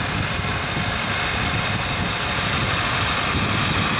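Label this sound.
tractor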